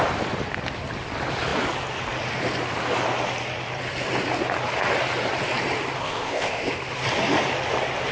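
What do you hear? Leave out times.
Wind on the microphone over lapping lake water.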